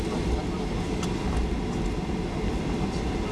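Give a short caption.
Boeing 737 rolling out along the runway after landing, heard from inside the cabin as a steady low rumble.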